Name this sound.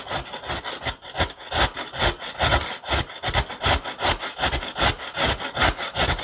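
box grater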